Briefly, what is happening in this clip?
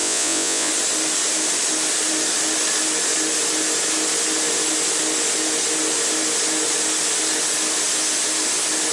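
Electric forage chopper used for grinding corn, running at speed: a loud, steady hum over a constant rushing hiss.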